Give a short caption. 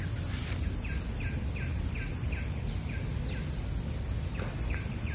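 Insects, crickets among them, calling in a steady high chorus.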